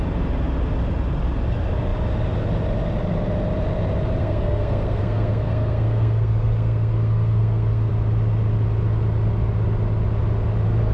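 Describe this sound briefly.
Motorcycle engine running at a steady, even speed, with wind rushing past.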